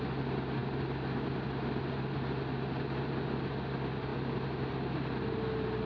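Heavy diesel engine running steadily under a constant low hum and a broad noisy rush, with a faint steady whine joining about five seconds in.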